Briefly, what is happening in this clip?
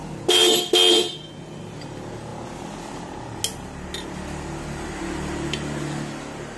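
A pair of 12-volt disc-type motorcycle horns sounded together in short, shrill blasts, like a car's horn.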